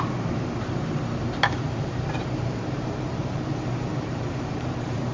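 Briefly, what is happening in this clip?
Steady kitchen hum of fans or ovens.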